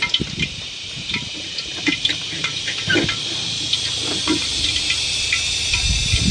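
Firewood burning under a wok, crackling with scattered small pops over a steady high hiss that grows slowly louder. A few soft low knocks come near the end.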